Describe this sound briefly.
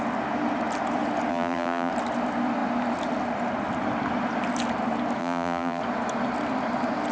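Passing lake freighter's engines running with a steady low hum, growing slightly louder as the stern draws near, with water gurgling along the hull and shore.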